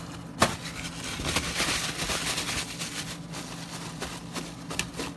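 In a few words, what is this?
water tap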